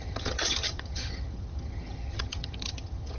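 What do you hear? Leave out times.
Hands handling trading cards and their plastic holders and packaging: scattered light clicks and rustles.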